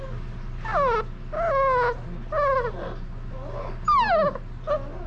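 Basset hound puppy, about a month old, whining four times in high-pitched cries, most of them falling in pitch, roughly a second apart.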